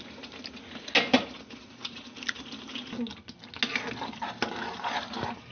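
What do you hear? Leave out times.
A spatula stirring and scraping thick gravy around a non-stick kadai, with irregular scrapes and knocks against the pan.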